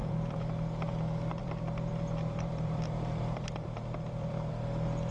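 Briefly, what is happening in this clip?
Side-by-side UTV's engine running steadily under way, holding an even pitch, with scattered light ticks and rattles.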